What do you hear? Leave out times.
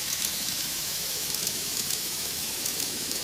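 Micro Ace N-gauge Seibu 4000 series model train running round a curve of TOMIX superelevated track. It gives a faint, steady hiss from its motor and wheels, with scattered small clicks.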